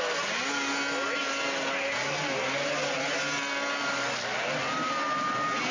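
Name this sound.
snowmobile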